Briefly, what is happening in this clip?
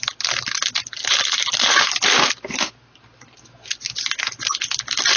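Foil wrapper of a football trading-card pack being torn open and crinkled, in three spells of crackling with short quiet gaps between.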